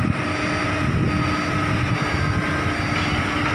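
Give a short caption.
Heavy diesel construction machinery running steadily, a continuous rumble with a steady droning whine and no hammer blows.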